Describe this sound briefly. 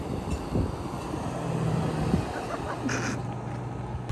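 A Chevrolet Colorado pickup truck's engine running as the truck drives slowly. The sound comes in abruptly after a moment of silence.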